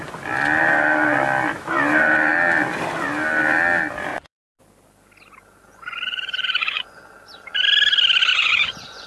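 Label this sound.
animal calls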